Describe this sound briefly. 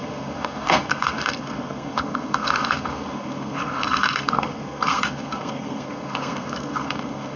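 Chef's knife chopping shelled pistachios on a bamboo cutting board.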